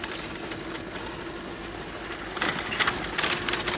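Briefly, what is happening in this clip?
Land Rover Discovery TDi's turbo-diesel engine running steadily at low speed, heard from inside the cab.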